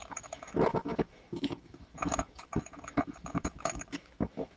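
Irregular metallic clicks and scrapes from the needle bar of a small cast-metal toy sewing machine being worked by hand and with a flat screwdriver, the loudest knock about a second in.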